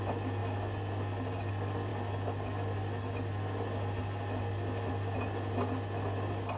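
Zanussi FJ1093 Jetsystem front-loading washing machine running its cotton wash: the drum turns wet laundry through the water over a steady low hum from the machine.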